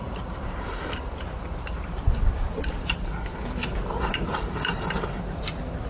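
Eating with chopsticks from a porcelain bowl: scattered sharp clicks of the chopsticks against the bowl, along with mouth sounds. There is one low thump about two seconds in.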